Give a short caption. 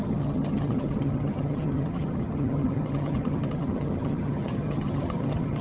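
Steady engine hum and road noise heard from inside a moving car, with a few brief ticks.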